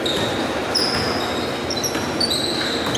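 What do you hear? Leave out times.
Basketball shoes squeaking on a hardwood gym floor during play, many short high squeaks, with a basketball bouncing.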